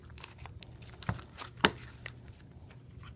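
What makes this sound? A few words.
card pack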